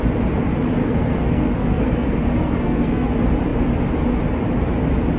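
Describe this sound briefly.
Tat stamped-steel industrial ceiling fan spinning down with the power off, a soft steady rush of air from the coasting blades on good bearings, under a steady low hum.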